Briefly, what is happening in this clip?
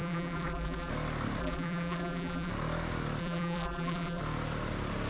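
ATV engines revving up and down under load as quads push through deep mud.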